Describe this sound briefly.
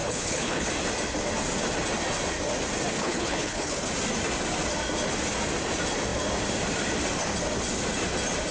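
Coal cars of a unit freight train rolling past close by: a steady rumble and clatter of steel wheels on the rails.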